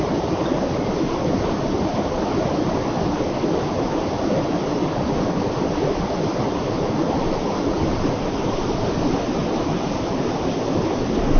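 A mountain river rushing steadily. A couple of light clinks come near the end.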